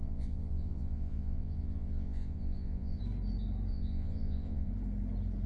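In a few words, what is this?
street ambience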